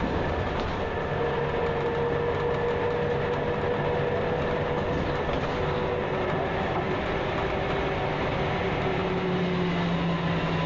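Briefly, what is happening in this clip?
Scania K280UB city bus under way, heard from inside the cabin: its rear-mounted Scania DC9 9.3-litre five-cylinder turbo diesel and driveline run steadily, with a whining note that rises slowly and drops away several times.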